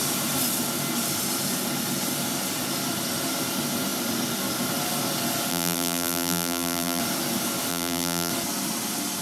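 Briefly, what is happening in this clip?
Belt grinder running, its abrasive belt grinding a steel sword blade with a steady hiss and motor hum.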